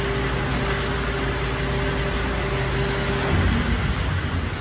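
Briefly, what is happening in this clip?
Mercedes-Benz Arocs garbage truck's diesel engine running steadily.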